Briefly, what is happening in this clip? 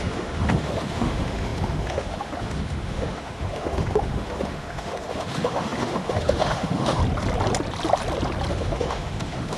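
Small waves lapping and splashing against rocks at the water's edge, a soft uneven wash with little splashes.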